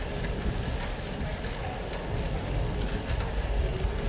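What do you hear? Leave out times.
Bicycle riding noise picked up by a handlebar-mounted GoPro: a steady rumble of wind and tyres on the road, with a run of small clicks and rattles from the bike over the paving.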